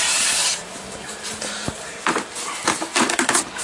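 A clear plastic storage tub slides out of a shelf rack with a brief scrape, then a few sharp plastic knocks and clicks as it is handled. The loudest cluster of clicks comes about three seconds in.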